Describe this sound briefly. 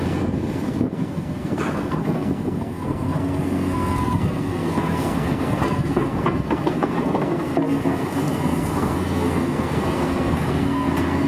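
Heavy diesel earthmoving machines working snow: a Cat hydraulic excavator and wheel loaders running steadily under load, with scattered knocks and clanks. A high tone sounds briefly several times over the top.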